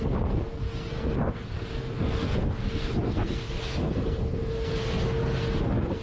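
Wind buffeting the microphone on a Stabicraft 2050 Supercab aluminium boat running through choppy water, with spray rushing along the hull in repeated swells. Under it, the outboard engine holds a steady hum.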